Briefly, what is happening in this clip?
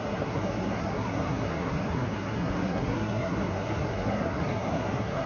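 Steady running noise of an electric passenger train heard from inside the carriage: an even rumble of wheels on the rails with a faint steady hum.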